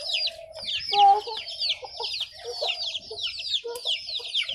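Chickens calling: an unbroken run of high, steeply falling peeps, several a second, over short low clucks.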